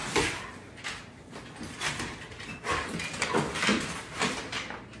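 Two dogs play-fighting on a hardwood floor: irregular scuffles and paw thumps, mixed with short animal vocal noises.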